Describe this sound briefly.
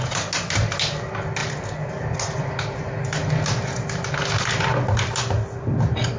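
A paper coffee filter crinkling and crackling as it is handled and fitted into a plastic V60 dripper, with irregular clicks of handling, over a low steady hum.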